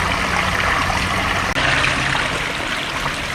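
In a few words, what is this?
creek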